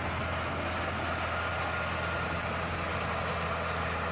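Diesel engine of a Scania truck pulling two loaded tipper trailers, running steadily with a low hum over an even rush of noise.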